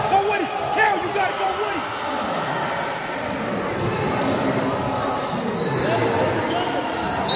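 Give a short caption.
Basketball being dribbled and bouncing on a hardwood gym floor, amid indistinct voices echoing in a large hall.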